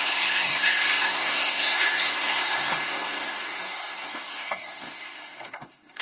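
Corded circular saw cutting through a plywood board, a steady loud rip. About two and a half seconds in the saw is let off and the blade winds down with a falling whine over a few seconds, then a couple of short knocks as it is set aside.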